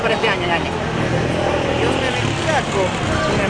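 People talking over the steady low rumble of street traffic and a stopped car's engine running.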